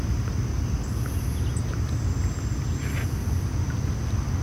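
Insects calling: a steady high-pitched buzz, with a higher pulsed trill repeating every couple of seconds, over a low steady rumble.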